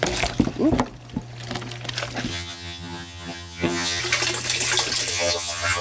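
Knocks and short plastic creaks as the drain grate and red plastic barrel lid are handled, about half a second in, over a steady low hum. Later, a rushing, water-like hiss rises for about two seconds near the end.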